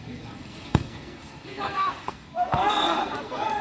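Sharp smacks of a volleyball being hit during a rally, the loudest about a second in and another a little before three seconds, with players shouting over the second half.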